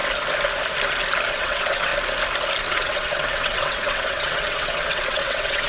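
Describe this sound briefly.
Steady rain falling, an even hiss without distinct separate drops.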